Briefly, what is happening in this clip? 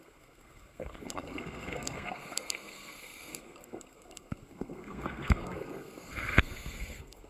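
Scuba diver breathing through a regulator, heard underwater.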